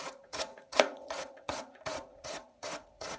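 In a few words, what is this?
wire brush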